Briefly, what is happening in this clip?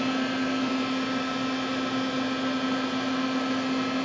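CNC vertical milling center running a program, its spindle and drives giving a steady whine while a ground-to-taper carbide end mill works the bolt-pattern holes in a metal index plate.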